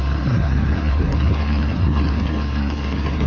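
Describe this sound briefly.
Natural-gas-powered front-loader garbage truck running and pulling away, its engine revving up and down in rising and falling whines.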